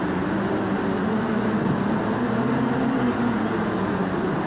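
Low, sustained closed-lip humming, held on a steady pitch that drifts slowly up and down, over a background hiss.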